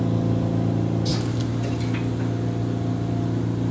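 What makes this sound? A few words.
oxygen concentrator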